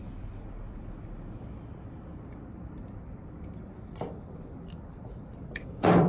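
Hand work with a wire crimper and wires, a small click or two, then a loud sudden clatter about five and a half seconds in as the plastic organizer box of crimp terminals is handled and its loose terminals rattle, followed by a few sharper clicks.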